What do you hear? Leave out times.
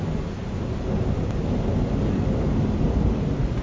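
Thunder from a small thunderstorm rumbling low over steady rain.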